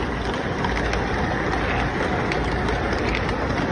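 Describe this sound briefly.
Model intermodal train running on its track.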